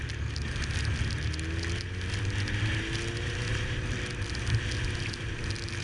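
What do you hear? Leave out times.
Honda CBR1000RR's inline-four engine running on the move, its pitch rising and falling with the throttle, under wind and rain noise.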